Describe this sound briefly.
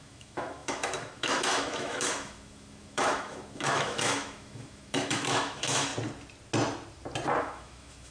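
Nickel-plated steel sockets clinking and clacking as they are picked up, set down on the bench and pushed onto the clips of a metal socket rail. The sharp metal knocks come one or two at a time in an irregular run, each ringing briefly.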